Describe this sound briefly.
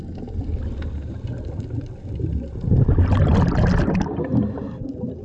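Scuba diver breathing through a regulator underwater.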